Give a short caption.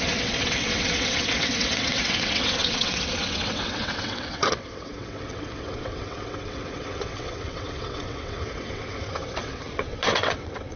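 Lamb chops and cherry tomatoes sizzling in a hinged double-sided pan on a portable gas stove.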